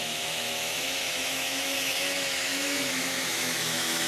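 Turbocharged diesel engine of a Pro Stock pulling tractor running flat out under load while it drags the weight-transfer sled. The engine note wavers slightly, over a loud rushing noise.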